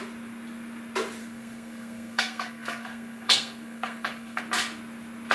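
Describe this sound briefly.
Crockery and cutlery being handled at a kitchen sink: about a dozen sharp clinks and knocks at irregular intervals, over a steady low hum.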